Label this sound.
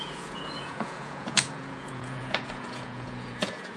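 ratchet wrench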